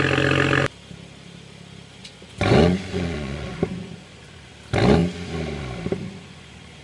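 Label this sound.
car exhaust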